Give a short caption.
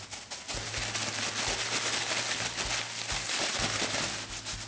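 Thin plastic bag crinkling and rustling as it is shaken hard with chicken pieces and starch powder inside, coating the chicken.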